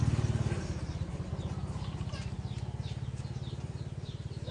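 A motor engine running with a steady low throb, loudest at the start and gradually fading. Faint short high chirps sound above it.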